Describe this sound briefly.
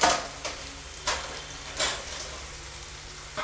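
Chopped onions, tomatoes and green chillies sizzling in hot oil in a frying pan, being lightly roasted. A steady hiss.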